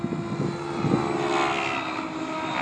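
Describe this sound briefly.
Align T-Rex 700E electric RC helicopter flying past.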